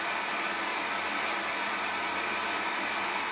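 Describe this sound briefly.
Electric fan blowing air up a tube, its motor whine speeding up and slowing down in turn as its speed is varied to move a ping-pong ball between rest points.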